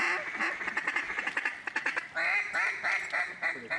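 Duck calls blown in a fast run of short, loud quacks, several a second, with a few longer drawn-out quacks about two and a half seconds in.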